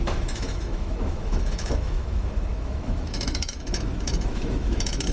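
1923 J.G. Brill streetcar running along its track: a steady deep rumble, with short bursts of rattling and clicking roughly once a second.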